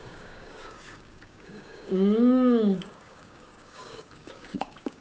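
A person hums one closed-mouth "mmm" of enjoyment while tasting a spoonful of food. The hum starts about two seconds in, lasts about a second, and rises then falls in pitch. Faint clicks follow near the end.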